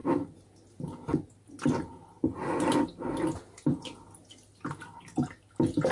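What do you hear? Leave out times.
A hand stirring and squeezing yeast in warm water in a glass bowl, dissolving it: small splashes and sloshes that come and go.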